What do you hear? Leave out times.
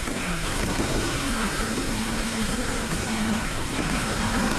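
Mountain bike rolling fast down a dirt and gravel singletrack: a steady rushing noise of tyres on the loose surface and air past the bike.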